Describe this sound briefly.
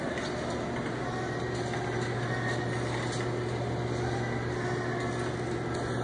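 Wire shopping cart rolling across a hard store floor: a steady low rumble with faint scattered clicks.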